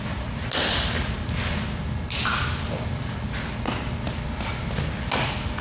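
Four sharp knocks of a softball fielding drill, the loudest about a second in, each echoing briefly in a large indoor hall, over a steady low hum.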